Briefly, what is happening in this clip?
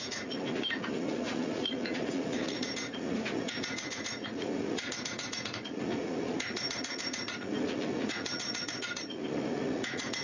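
A blacksmith's hammer strikes hot steel on an anvil in a long series of blows, the anvil ringing after each.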